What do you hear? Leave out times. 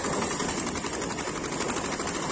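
VST Shakti 130 DI power tiller's single-cylinder diesel engine running steadily under load with a rapid knocking beat while its rotary tines churn soil.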